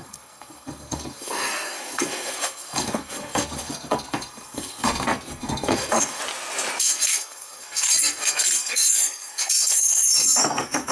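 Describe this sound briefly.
Metal tools clinking and scraping: a steel stem socket knocking against the brass stem of an old, leaking tub/shower valve as it is fitted over it, in irregular clinks.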